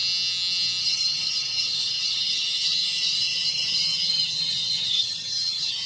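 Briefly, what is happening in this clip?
Electric hair clippers with a number 1 guard buzzing faintly and steadily while trimming the short hair at the nape.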